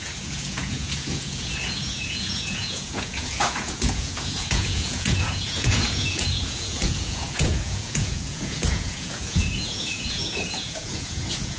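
Footsteps on wooden deck stairs: a run of about ten sharp knocks, roughly one every half second to second, in the middle of the stretch. Faint bird chirps come before them and again near the end.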